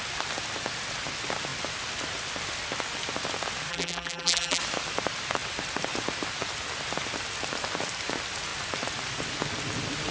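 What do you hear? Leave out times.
Heavy rain falling on forest foliage.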